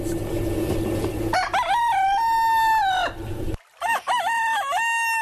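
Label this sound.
rooster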